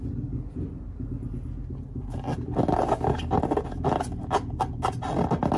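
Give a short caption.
Filled latex balloons squeezed and rubbed between the hands.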